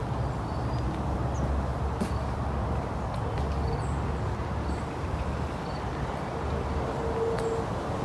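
Outdoor garden ambience: a steady low rumble with faint, short bird chirps scattered throughout and a few soft clicks.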